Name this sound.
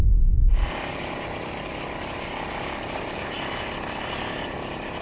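outboard motor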